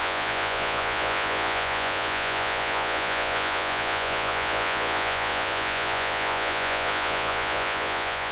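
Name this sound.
stream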